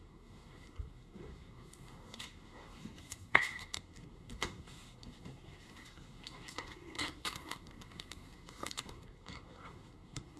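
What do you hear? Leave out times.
Trading cards being handled at a table: scattered soft clicks and rustles of slick chrome cards being slid, set down and fitted into a clear plastic toploader.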